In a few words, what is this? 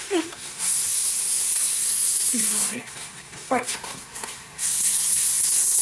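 hairspray can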